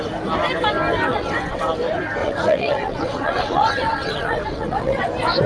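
Background chatter of several people talking at once, no one voice standing out.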